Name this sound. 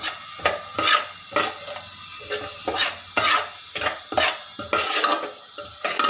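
spoon stirring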